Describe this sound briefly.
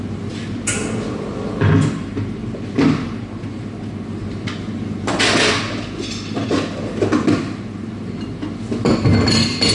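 Coffee bar work sounds.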